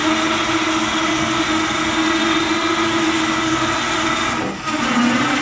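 Electric motors of a caravan wheel mover running steadily, their drive rollers pressed against the trailer's tyres to move it forward. The whine cuts out briefly near four and a half seconds in and resumes a little lower in pitch.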